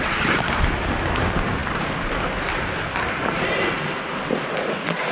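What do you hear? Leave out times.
Ice hockey skates scraping and carving on rink ice, with sharp clacks of sticks and puck striking several times.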